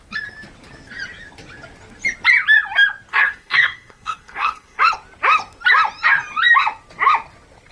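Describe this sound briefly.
Dogs barking: a few scattered barks, some in pairs.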